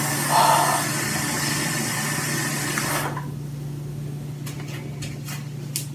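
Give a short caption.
Bathroom sink tap running.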